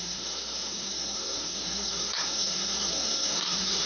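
Steady hiss with a low hum underneath: background noise of an old analog recording during a pause in speech. Two brief clicks sound, about halfway through and again near the end.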